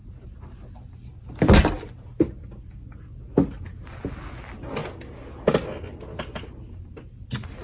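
Knocks and thumps of gear bags and a life jacket being set down and moved around on a desk, the loudest about one and a half seconds in, with fabric rustling near the end.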